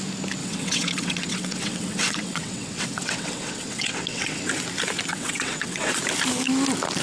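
Pot-bellied piglet chewing dry Cheerios taken from a hand: faint, irregular crunching and smacking, with a louder crunch near the end.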